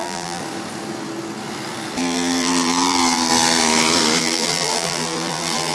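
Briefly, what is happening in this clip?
A homemade friction-drive bicycle's 25cc Homelite two-stroke string-trimmer engine runs as the bike is ridden.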